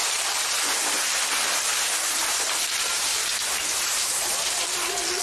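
Steady hissing swish of a pack of cross-country skis and poles gliding and striding on packed snow, with a faint voice coming in near the end.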